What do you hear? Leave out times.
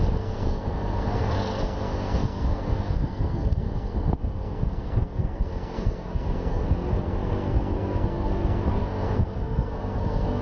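Honda Zoomer-X scooter's small single-cylinder engine running steadily while riding, its pitch shifting slightly with the throttle, with wind rumbling on the microphone.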